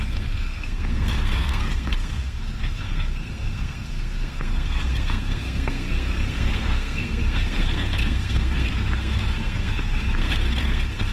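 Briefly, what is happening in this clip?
Can-Am Spyder ST Limited three-wheeled motorcycle being ridden at steady road speed: a continuous, steady rumble of engine and road noise, heaviest in the low end.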